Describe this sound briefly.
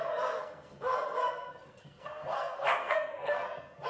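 Many dogs barking and yelping at once in a crowded dog shelter, a loud, continuous, overlapping chorus.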